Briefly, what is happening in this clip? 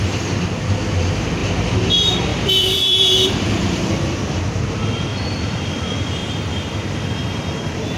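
Steady road traffic noise with a few short vehicle horn toots.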